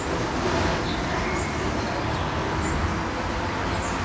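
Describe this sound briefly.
Outdoor ambience.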